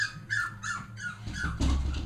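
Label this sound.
puppy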